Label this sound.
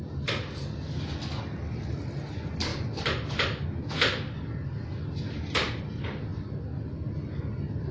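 bicycle parts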